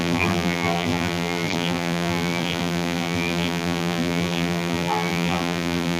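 Outdoor ambience: short, high chirps from a small creature repeating about twice a second, over a steady low rush.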